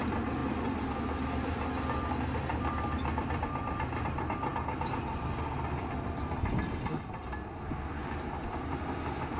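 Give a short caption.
Heavy diesel earthmoving machinery running steadily under load.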